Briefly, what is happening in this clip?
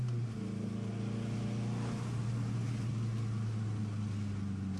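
2013 Mazdaspeed3's turbocharged 2.3-litre four-cylinder heard from inside the cabin through a muffler-deleted exhaust cut to a side exit, pulling through the revs while driving.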